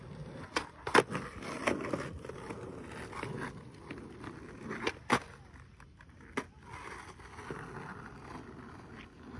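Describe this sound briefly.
Skateboard wheels rolling on pavement, with several sharp clacks of the board striking the ground as it pops and lands.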